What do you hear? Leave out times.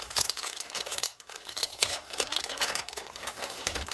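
Metallized anti-static shielding bag crinkling and rustling as a motherboard is pulled out of it by hand.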